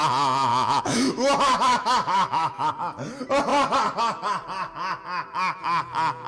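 A man's long, exaggerated cackling laugh into a microphone. It opens with a drawn-out wavering note and breaks into short rhythmic 'ha' pulses, about three a second.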